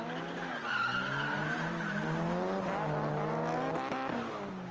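A drifting car: an engine revving up and down under tyres squealing, starting abruptly and staying loud.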